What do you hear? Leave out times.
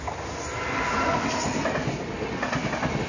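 Electric-hauled regional passenger train passing close by.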